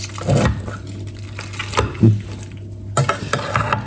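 Metal slotted spatula scraping and knocking against a baking dish while cutting into baked pasta and lifting out a portion: a few short clinks and scrapes, the loudest about two seconds in.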